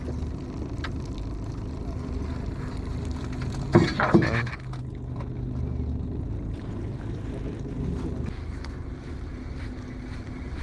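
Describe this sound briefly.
Steady low hum of a boat's outboard motor.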